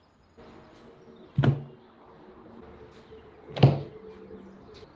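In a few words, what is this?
knock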